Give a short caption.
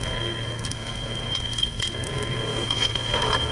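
Tableware clinking: a metal serving spoon knocking in a large steel pan, and china plates and coffee cups set down and touching. The sounds are scattered short clinks and knocks.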